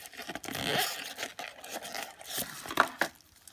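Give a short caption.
Thin plastic wrapping bag crinkling and a cardboard box rustling as the wrapped power bank is lifted out by hand, with a few sharp clicks and taps.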